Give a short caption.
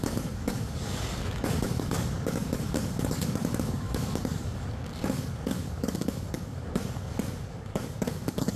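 Kerala temple-festival fireworks (koothu vedikkettu).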